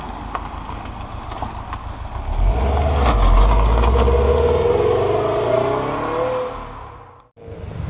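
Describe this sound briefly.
The turbocharged flat-four of a Subaru WRX sedan accelerating away.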